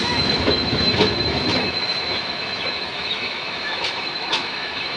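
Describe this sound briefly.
Express train of LHB coaches rolling into a station, its wheels giving a steady high squeal.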